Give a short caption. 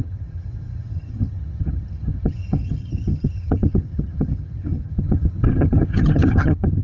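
Irregular knocks and clunks on a plastic kayak hull.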